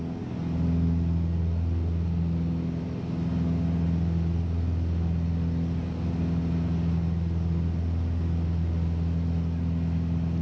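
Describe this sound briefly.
Steady drone of a light aircraft's engine heard from inside the cabin: a strong low hum with a few steady tones above it, holding an even level.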